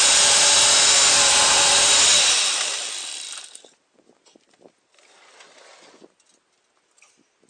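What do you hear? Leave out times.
Homemade sawmill's engine-driven blade cutting through a hickory log, a loud, steady sawing drone.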